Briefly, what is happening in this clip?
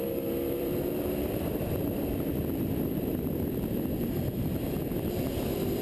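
Aprilia Tuono V4R's 65-degree V4 engine under way, its pitch repeatedly rising under throttle and dropping back at gear changes and when rolling off for bends, over heavy wind rush.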